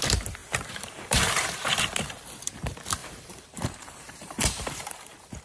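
Dry dead twigs and brush crackling and snapping as a long dead branch is handled and laid down and feet step through the dry undergrowth, with a run of crackling early on and one loudest sharp snap about three-quarters of the way through.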